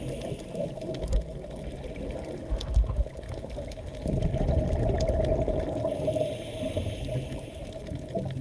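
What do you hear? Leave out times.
Underwater recording of a scuba diver's breathing.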